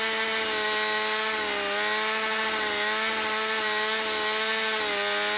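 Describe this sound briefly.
Husqvarna professional chainsaw idling.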